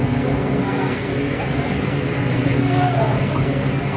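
Steady low hum of factory machinery, with a few faint voices over it.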